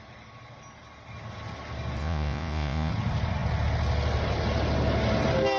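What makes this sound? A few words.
freight train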